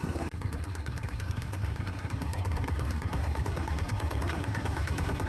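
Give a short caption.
Two-wheel walking tractors' single-cylinder diesel engines running with a steady, fast chug.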